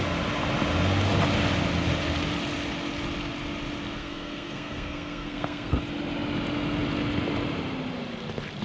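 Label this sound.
van engine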